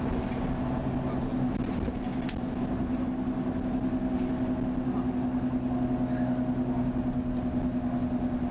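Leyland Lynx Mk2 bus with a Cummins L10 diesel engine heard from inside the saloon while under way: a steady engine drone holding an even pitch with road rumble beneath, and a single brief click about two seconds in.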